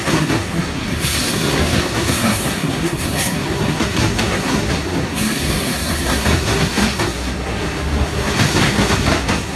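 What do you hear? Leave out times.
Covered hopper cars of a freight train rolling past close by: a loud, steady rumble of steel wheels on rail with rapid clicking over rail joints and brief high wheel squeals now and then.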